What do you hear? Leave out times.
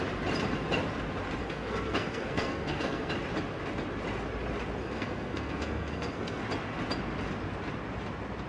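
Railway wheels rolling over rail joints and pointwork: a steady rumble with many irregular sharp clicks, slowly getting quieter.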